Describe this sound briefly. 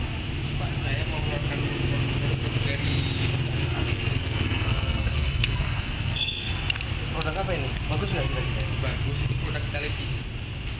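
Outdoor background noise.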